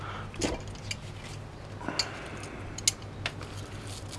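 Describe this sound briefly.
A few scattered metallic clicks and knocks as channel-lock pliers are picked up off a workbench and clamped onto the copper-wound motor part of a scrapped drill. A low steady hum runs underneath.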